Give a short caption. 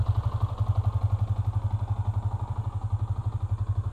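Yamaha Sniper 150's single-cylinder four-stroke engine idling steadily, a quick even run of low exhaust pulses.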